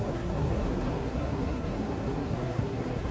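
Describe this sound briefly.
Steady rushing noise of wind buffeting the camera microphone.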